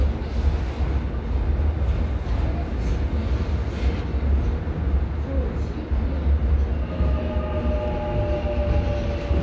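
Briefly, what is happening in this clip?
Seoul Subway Line 1 electric train running through a tunnel, heard from inside the car: a deep, steady rumble.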